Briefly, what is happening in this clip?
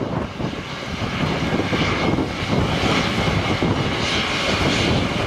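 Airbus A320 jet engines running on the runway with a steady rush of noise.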